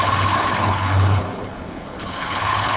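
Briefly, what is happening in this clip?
Wood lathe running with a steady motor hum while a gouge cuts the spinning wooden vase blank.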